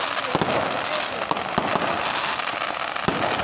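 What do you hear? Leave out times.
Aerial fireworks display.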